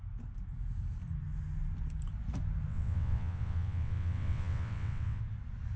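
Road traffic running nearby: a steady low rumble, with one vehicle swelling past from about three to five and a half seconds in, and a couple of light knocks.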